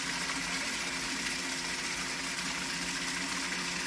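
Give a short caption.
Paper pulper's rotor running steadily, churning and breaking up paper pulp at 12% consistency, with a steady motor hum under a hiss.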